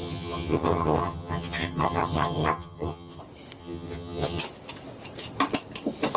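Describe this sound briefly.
Socket ratchet wrench clicking rapidly as it drives hex-head concrete screws through a timber sleeper into a concrete slab.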